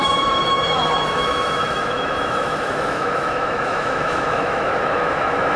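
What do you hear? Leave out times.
Hohhot Metro Line 2 subway train pulling into an underground station and braking to a stop.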